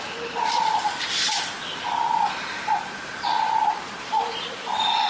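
A dove cooing over and over in a short-note-then-long-note phrase that repeats about every second and a half, with small birds chirping. A few sharp clicks, the loudest about a second in.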